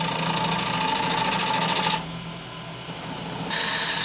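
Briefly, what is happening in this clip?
Wood lathe running with a steady hum as something is held against the spinning sycamore, giving a hissing scrape.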